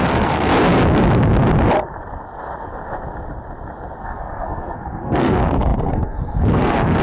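Wind rushing over a camera microphone while skiing downhill, loud and rough, dropping to a quieter rush about one and a half seconds in and then buffeting in two more loud gusts near the end.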